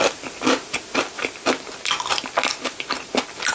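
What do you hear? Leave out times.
Close-miked chewing of bread: soft mouthfuls with many small crisp crackles from the sugar- and injeolmi-powder-coated crust of green tea injeolmi bread, in an irregular run of bites and chews.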